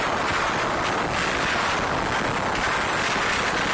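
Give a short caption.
Concert crowd screaming without a break, overloading a phone's microphone into loud, distorted noise.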